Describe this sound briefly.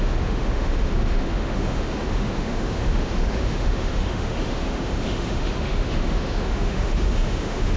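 Steady outdoor rumble and hiss, heaviest in the low end.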